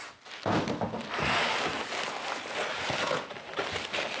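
Cardboard box and packing material being handled: a knock about half a second in, then continuous rustling and scraping.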